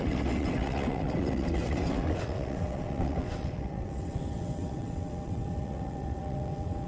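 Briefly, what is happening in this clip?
Passenger trains running past at close range on an electrified line: a loud, dense rumble of wheels with clattering over the rail joints.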